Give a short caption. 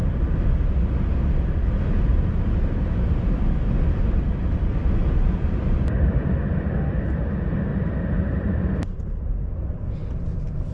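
Cab noise of a Volvo FH540 truck on the move: the diesel engine drones steadily under road and wind noise.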